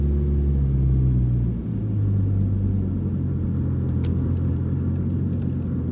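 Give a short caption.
Car cabin sound while driving: a steady rumble of road and tyre noise at speed.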